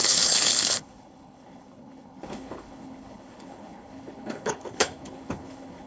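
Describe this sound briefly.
Small metal parts and wire clicking and clinking as they are handled.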